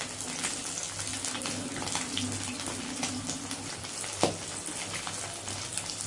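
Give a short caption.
A semolina-coated fish piece shallow-frying in hot oil in a kadai.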